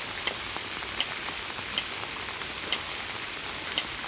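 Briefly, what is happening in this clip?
Steady rain falling.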